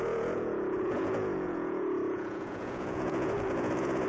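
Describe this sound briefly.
1983 Maico 490's two-stroke single-cylinder engine pulling the bike along, loud and close. Its revs rise and fall with the throttle.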